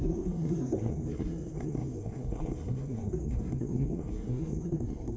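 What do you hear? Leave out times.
Mountain bike being ridden fast along a dirt trail: a steady low rumble from the tyres and the air rushing over the microphone, with frequent small rattles and clicks from the bike over the rough ground.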